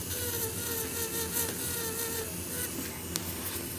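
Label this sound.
cuticle pusher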